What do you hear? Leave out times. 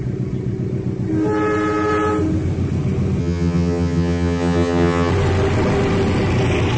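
A diesel-electric locomotive hauling a passenger train approaches, its engine rumble growing steadily louder.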